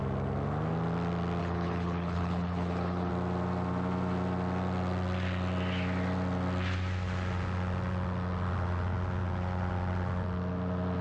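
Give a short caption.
Paramotor engine and propeller running in flight.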